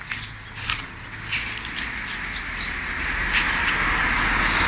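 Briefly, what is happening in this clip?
A motor vehicle passing on a nearby street.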